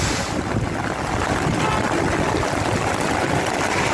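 Floodwater rushing and splashing on a waterlogged street in heavy rain, a steady watery hiss.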